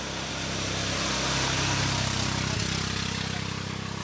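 An engine running with a steady low note, growing louder to a peak about two seconds in and then fading.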